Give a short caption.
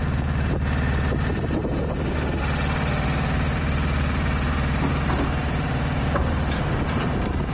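DAF XF 480 truck's diesel engine running steadily to power the Kennis loading crane's hydraulics, with a few knocks and clanks from the crane and its grab as it swings and sets down a pack of paving stones.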